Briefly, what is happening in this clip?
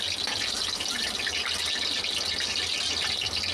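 Hot oil sizzling and crackling in a pan as fried potatoes are scooped out with a ladle.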